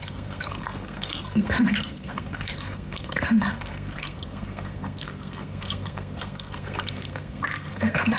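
Crispy fried chicken being pulled apart by hand and eaten: irregular crunches and crackling clicks, over a low steady hum.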